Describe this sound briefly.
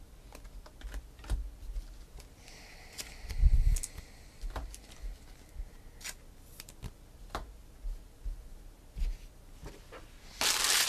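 Scattered small clicks and knocks from handling things at a desk.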